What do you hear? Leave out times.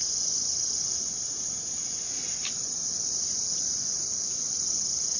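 Continuous high-pitched insect chorus, holding steady, with a few faint clicks.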